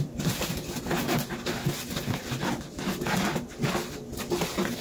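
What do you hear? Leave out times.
Gloved hands rustling through dry dead coleus leaves and debris on potting soil, with irregular crackles and rubs as the litter is picked off.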